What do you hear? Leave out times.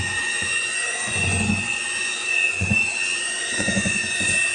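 Electric hand mixer running steadily with a high motor whine as its beaters churn thick batter, with irregular low thumps from the beaters working the mix.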